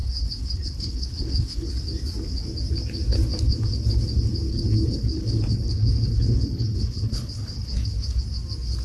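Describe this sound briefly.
Steady high-pitched insect chorus with a fast, even pulse, over a low rumble. A few brief cracks or rustles break in.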